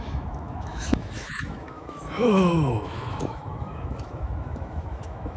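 A man's voice makes one short wordless vocal sound, about half a second long, that falls steadily in pitch about halfway through, over a steady low background rumble.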